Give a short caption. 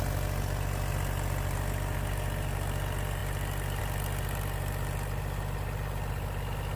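Kubota L2501 compact tractor's diesel engine running steadily under load, driving a rear-mounted 68-inch MK Martin Meteor PTO snowblower that is throwing deep snow.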